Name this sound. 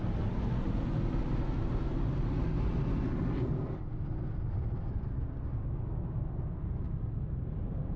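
car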